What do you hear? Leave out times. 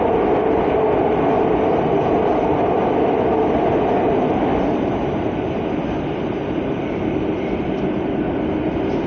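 Madrid Metro Line 12 train running through the tunnel between stations, a steady rumble of wheels on rail.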